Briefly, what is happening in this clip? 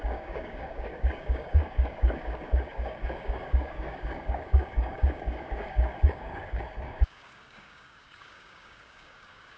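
Water churning from a swimmer doing front crawl, heard muffled from underwater, with irregular low thumps.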